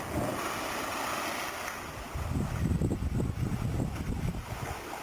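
River water splashing as people plunge in from a bridge and surface, mixed with a low rumble of wind buffeting the microphone that grows louder about halfway through.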